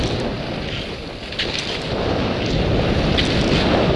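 Wind rumbling on the microphone of a camera moving along a cross-country ski track, with a few faint clicks scattered through it.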